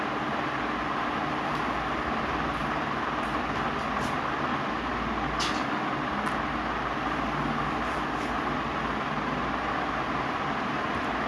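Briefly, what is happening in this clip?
Steady background hum and hiss with a few faint clicks.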